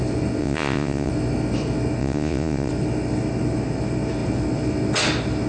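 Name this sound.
rumble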